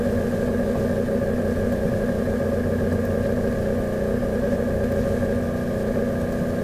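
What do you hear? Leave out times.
A steady mechanical drone with several constant tones, unchanging throughout.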